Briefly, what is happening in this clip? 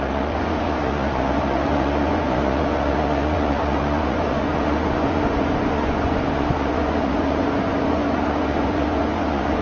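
DeWalt 18-inch drum fan running: a steady rush of air with a constant motor hum.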